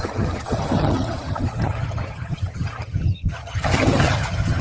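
Wind buffeting the microphone outdoors: an uneven low rumble under a rushing hiss that swells about four seconds in.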